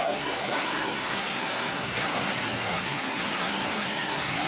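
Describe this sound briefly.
High-pressure water jet from a self-service car-wash lance spraying a car's bodywork: a steady hiss of spray that swells and dips as the jet moves, with a steady low hum underneath.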